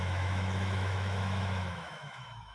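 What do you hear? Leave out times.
Caterpillar D6R XL bulldozer's diesel engine running at high revs.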